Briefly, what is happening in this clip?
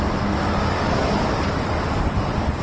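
Steady, loud rush of wind buffeting the microphone on a moving bicycle, mixed with road traffic noise from the bridge's motorway lanes.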